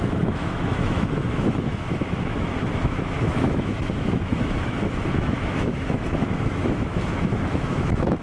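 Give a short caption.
Steady road noise inside a car cruising at highway speed: an even rush of tyre and wind noise over a low drone.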